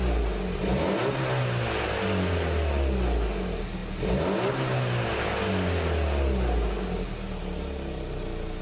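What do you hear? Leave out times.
VW Golf 1.4 TSI turbocharged four-cylinder petrol engine heard at the twin tailpipes of an exhaust with its resonators deleted.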